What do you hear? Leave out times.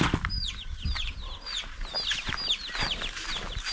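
Chickens peeping.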